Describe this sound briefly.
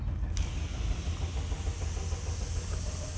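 Spray paint hissing out of an aerosol can through a four-needle skinny cap adapter in long bursts, over a steady low rumble of wind on the microphone.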